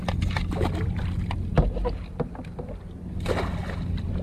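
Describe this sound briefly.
Wire-framed crab hoop net being dropped back over the side of a kayak: the rings, mesh and line knock and rattle, with a splash of water as it goes in, over a steady low hum.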